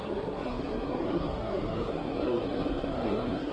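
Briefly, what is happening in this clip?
Steady wash of ocean surf running in over shallow sand, with wind on the microphone.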